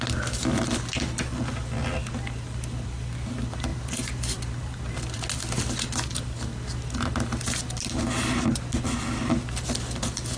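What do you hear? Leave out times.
Origami paper being folded and creased by hand: faint, scattered crinkles and clicks of the paper over a steady low hum.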